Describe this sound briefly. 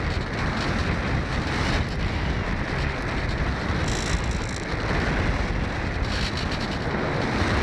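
Wind rushing and buffeting over the microphone of a camera mounted on a flying foam radio-controlled plane: a loud, steady, fluctuating roar of airflow noise.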